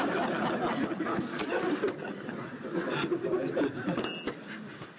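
Rapid clicks and clacks of chess pieces being set down and the chess clock being tapped in a very fast game, over onlookers' chuckling and murmuring. A brief high beep sounds about four seconds in.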